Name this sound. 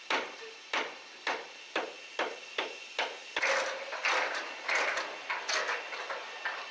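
hammer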